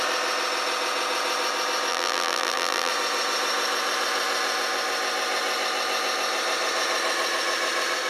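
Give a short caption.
Steady diesel-engine running sound from a radio-controlled Liebherr LTM 1055 model mobile crane as it drives slowly, with no deep bass.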